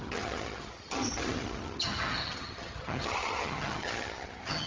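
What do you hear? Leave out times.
Squash rally: the ball smacking off rackets and thudding against the court walls in quick, irregular strikes, with shoes squeaking on the wooden floor.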